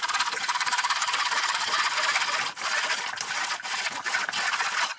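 Hand saw cutting through grey PVC drain pipe held in a wooden miter box, with rapid back-and-forth strokes that stop about five seconds in as the cut finishes.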